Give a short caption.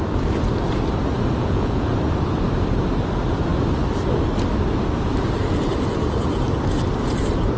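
Steady low outdoor rumble with a few scattered faint clicks from the spinning reel and rod being worked.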